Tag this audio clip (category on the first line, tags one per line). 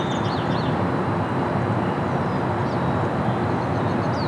Soundscapes > Urban
ambience
cars
city
field-recording
neighborhood
noise
people
soundscape
street
town
traffic
urban